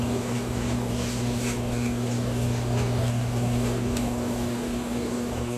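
Hot tub pump running with a steady low hum.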